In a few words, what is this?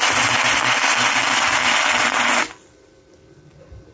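welding arc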